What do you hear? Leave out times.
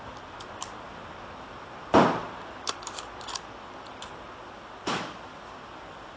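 Gunshots from other shooters on the range.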